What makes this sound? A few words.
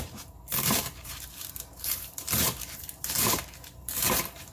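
knife chopping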